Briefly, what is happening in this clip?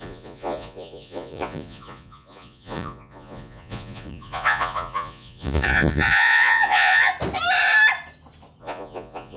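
Roosters, including ayam ketawa (Indonesian 'laughing chickens'), crowing in a coop.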